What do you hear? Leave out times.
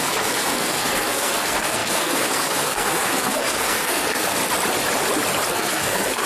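Stream water running steadily: an even, unbroken rush of flowing water.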